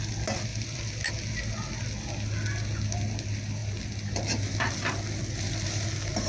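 Sliced onions and shallots sizzling in hot coconut oil in a heavy-bottomed wok at the start of sautéing, with a metal spoon stirring and clicking against the pan about seven times.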